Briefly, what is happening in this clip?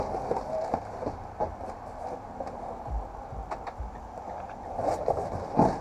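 Cardboard guitar boxes being shoved, slid and stacked inside a metal cargo van: a run of irregular knocks, bumps and scrapes.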